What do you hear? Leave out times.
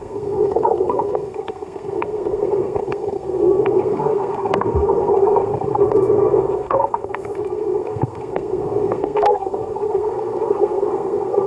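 Muffled underwater water noise picked up by a submerged camera.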